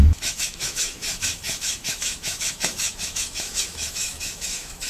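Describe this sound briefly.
A thump.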